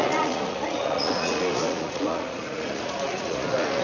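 Indistinct voices echoing in a sports hall, with a basketball bouncing on the wooden court.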